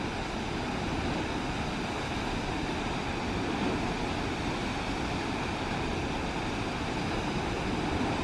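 Waterfall roar: a steady, unbroken rush of falling water.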